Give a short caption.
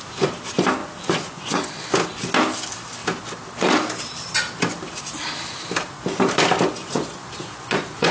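Irregular metal clinks and knocks as the loosened engine mounting bolts are worked out by hand from a rusted steel lawn mower deck.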